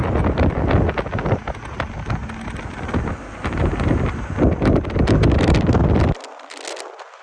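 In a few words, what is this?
car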